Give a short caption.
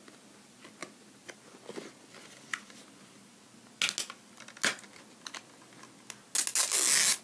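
Plastic shrink-wrap being torn and peeled off a DVD case.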